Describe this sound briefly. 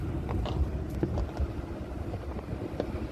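Steady low road and wind rumble of a car driving at highway speed, with faint, scattered sharp pops of distant firecrackers.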